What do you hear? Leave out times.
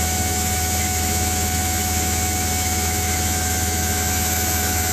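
Koehler automated air release value apparatus running through its glassware preheat: a steady hum under an even hiss.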